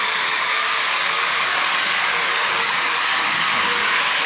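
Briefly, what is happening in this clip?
A long-reach electric wall sander with its dust-extraction hose runs steadily while its pad is pressed to a plastered wall.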